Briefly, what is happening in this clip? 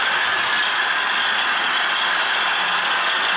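Model railway layout running: a steady whirr of small electric motors and gears, its pitch drifting slowly up and down.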